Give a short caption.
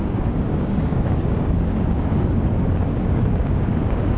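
Pure stock race car's engine running hard at racing speed, heard on board along with wind and road noise.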